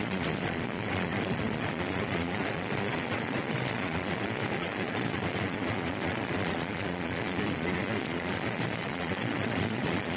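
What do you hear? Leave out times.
Steady rain falling on a wet paved street and puddles.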